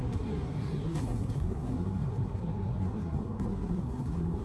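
Steady road and engine noise of a car driving, heard from inside the cabin: a loud, even low rumble.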